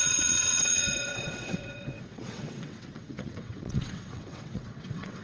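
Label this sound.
school bell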